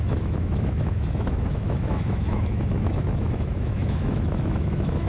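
Wind buffeting the microphone of a motorcycle under way, over the steady low drone of its engine.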